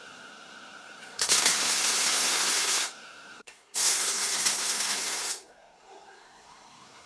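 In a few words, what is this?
welder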